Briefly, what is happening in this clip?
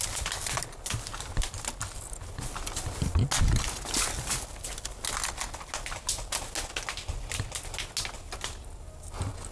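Airsoft guns firing: many sharp single shots at irregular spacing.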